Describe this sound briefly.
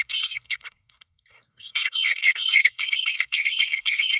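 Grey francolin calling: loud, fast runs of shrill repeated notes in three bouts.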